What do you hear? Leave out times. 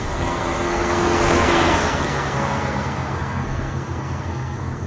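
Volkswagen Tayron SUV driving past.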